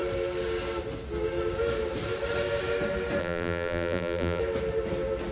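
Steam locomotive's chime whistle blowing a chord of several tones at once. It breaks off for a moment about a second in, then sounds again in one long blast until near the end, over the hiss and rumble of the moving train.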